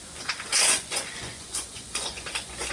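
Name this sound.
tape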